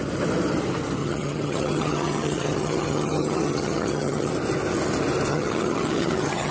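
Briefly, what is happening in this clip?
Truck-mounted borewell drilling rig's engine running steadily with a constant hum.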